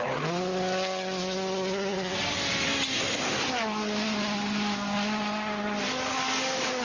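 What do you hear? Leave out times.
World Rally Cars' turbocharged four-cylinder engines at full throttle on a gravel stage, revving hard with the pitch climbing and dropping at each gear change.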